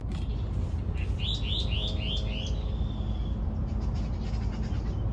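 A bird calling a quick run of about five chirps, each falling in pitch, starting about a second in, over a steady low rumble.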